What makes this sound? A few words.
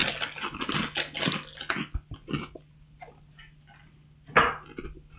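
chewing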